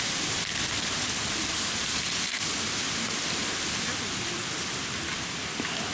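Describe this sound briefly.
Coconut husk being torn off on a pointed stake, heard as irregular sharp cracks and ripping, sometimes two or three close together, over a steady hiss.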